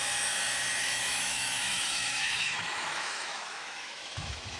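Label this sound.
circular saw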